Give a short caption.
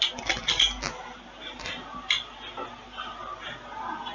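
Light clicks and rattles of a WR 800 condenser microphone and its plastic spider shock mount being handled.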